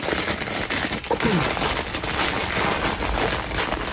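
Small clear plastic bags of diamond painting drills crinkling steadily as they are handled and pushed into a larger plastic bag.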